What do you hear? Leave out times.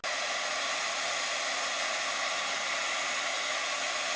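A few sharp taps of a clear acrylic stamp block on an ink pad.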